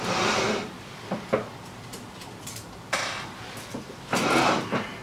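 Objects being handled on a workbench: three short rustling scrapes, with a few light clicks and knocks between them.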